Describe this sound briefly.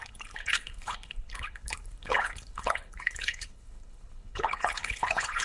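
Water bubbling and plopping: an irregular run of short drips and blips coming in small clusters, as from bubbles in an aquarium.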